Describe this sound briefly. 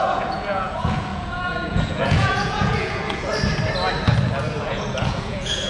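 Indistinct voices echoing in a large gym.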